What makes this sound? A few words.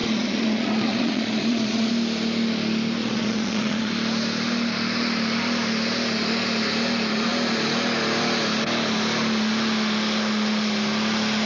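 tractor engine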